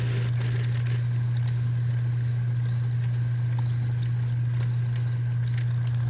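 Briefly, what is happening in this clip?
Metal lathe running with a four-jaw chuck spinning: a steady, loud motor hum with a high whine, as a twist drill in the tailstock bores into the workpiece.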